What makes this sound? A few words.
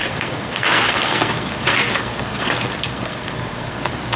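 paper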